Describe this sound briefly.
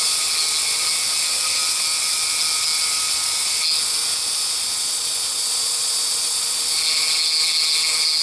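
Harbor Freight mini-mill running, a steady machine whine with a hiss of cutting noise, while it mills the square drive on a brass rod.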